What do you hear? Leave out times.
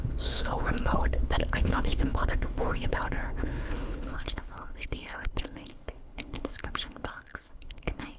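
A woman whispering as she reads aloud from a book, close to the microphone, with small crisp mouth clicks between words.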